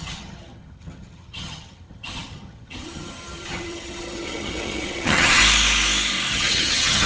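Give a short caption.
Cordless drill-driver driving screws down into particleboard floor sheets. It runs up briefly with a steady whine.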